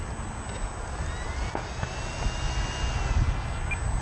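Electric motor and propeller of an E-flite P-51D Mustang RC plane whining as the throttle opens for its takeoff roll, the pitch rising and then easing off slightly. A single sharp click comes about two seconds in.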